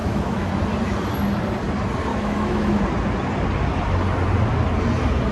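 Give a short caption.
City street traffic: motor vehicles running past with a steady low rumble.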